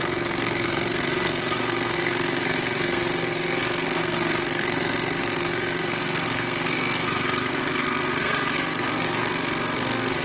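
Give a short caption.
Small model steam engine with a vertical brass-and-copper boiler running steadily, an even mechanical running note over a steady hiss.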